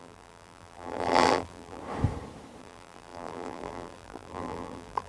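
A person breathing close to the microphone: one loud breath about a second in, then fainter breaths, with a small click near the end.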